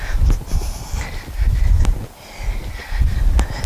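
A woman's heavy breathing in time with two-handed kettlebell swings, one breath burst with each swing about every one and a half seconds, with a few faint clicks.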